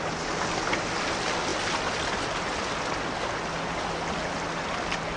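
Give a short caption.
Water rushing and lapping in an inlet as a motor yacht idles past, with wind on the microphone.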